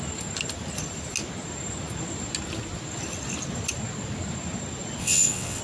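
Scattered sharp clicks and taps of a fishing rod and reel being handled while tugging at a snagged line, over a steady low rumble. There is a short scrape about five seconds in, and insects begin chirping near the end.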